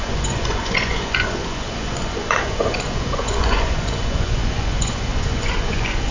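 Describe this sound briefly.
Irregular, scattered clicks of a computer mouse, over a low steady background hum.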